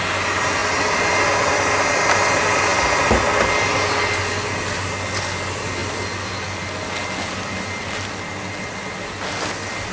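Stand mixer motor running steadily, whipping Italian meringue as it cools before the butter is added, with a constant whine over the whirr. A soft thump about three and a half seconds in.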